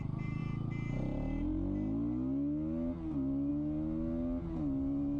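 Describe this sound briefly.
Bajaj Pulsar NS200's single-cylinder engine heard from the bike while riding.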